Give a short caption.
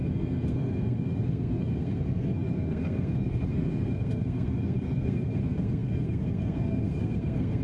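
Airbus A340-600 cabin noise heard from a window seat by the wing on descent: a steady, dense low rumble of airflow and its four jet engines, with a faint steady high whine over it.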